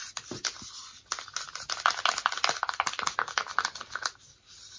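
Wooden stir stick scraping and clicking against the inside of a small plastic cup, mixing red paint into thick matte gel medium. Faint, rapid strokes that pick up about a second in and pause near the end.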